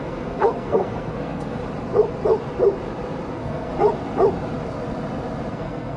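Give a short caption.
A dog barking again and again, in single and double barks.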